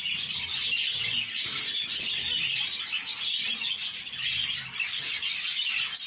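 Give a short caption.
A group of caged zebra finches calling continuously: a dense, overlapping chatter of short, rapid calls.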